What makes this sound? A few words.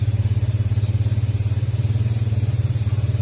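canary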